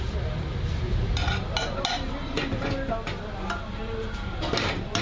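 Cooks working at a street-food stall: a spoon scraping as sauce is spread on rolled-out paratha dough and the dough is worked on a marble board. A few sharp clinks and knocks of utensils come in two clusters, about a second in and again near the end, over steady low background noise.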